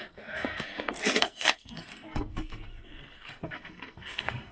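Hands handling and opening a small cardboard box: a string of cardboard scrapes, clicks and rustles, with a brief low rumble a little over two seconds in.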